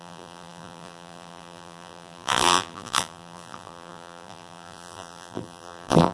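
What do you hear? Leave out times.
Sharp snaps of a staple gun driving staples through fabric into a wooden kayak frame: a few shots early.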